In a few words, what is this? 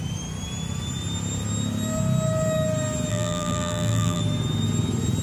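router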